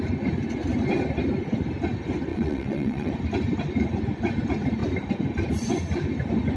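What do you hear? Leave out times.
Electric locomotive horn of an Indian Railways express.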